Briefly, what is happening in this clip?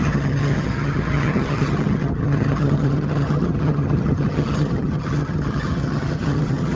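Wind buffeting the microphone on a moving motorcycle, a steady loud rush with the engine and road noise underneath.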